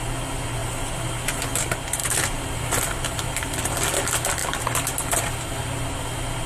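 Computer keyboard keys clicking in a quick, irregular run of taps lasting a few seconds, over a steady low electrical hum.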